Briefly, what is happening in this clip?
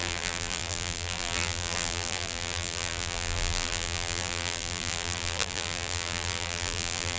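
Steady rain falling on a tiled courtyard and plants.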